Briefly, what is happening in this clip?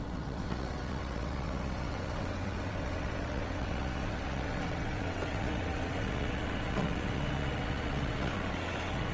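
Kioti DK6010SE compact tractor's diesel engine running steadily under load while the front-loader bucket works loose soil, the drone swelling and easing a little as the tractor moves nearer and farther.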